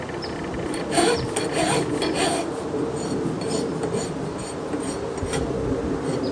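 Hand file scraped along the edge of Formica laminate in short strokes, a quick run of them about a second in, then lighter ones, trimming off the lippage where the laminate overhangs at the joint.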